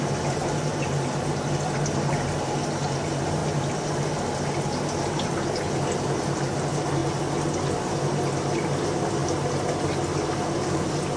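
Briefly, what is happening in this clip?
Air-driven aquarium sponge filter, its stream of air bubbles steadily splashing and trickling at the water surface, with a steady low hum beneath.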